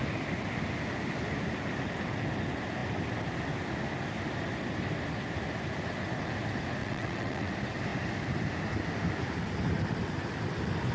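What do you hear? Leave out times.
Steady roar of Purwa Falls in heavy flow: a loud, unbroken rush of falling water and spray.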